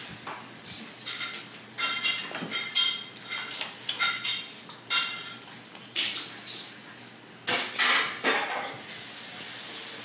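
A puppy and a ferret play-fighting, with a quick run of short, high-pitched sounds from about one and a half seconds in until about eight and a half seconds in, loudest around five and a half and seven and a half seconds in.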